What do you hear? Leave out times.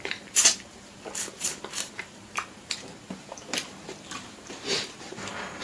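Close-up chewing and mouth smacking of a person eating rice and chicken curry by hand: a long run of short, irregular wet smacks and crunches.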